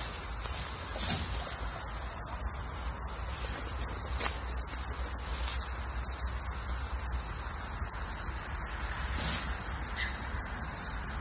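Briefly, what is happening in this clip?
Crickets shrilling in a steady, high-pitched drone.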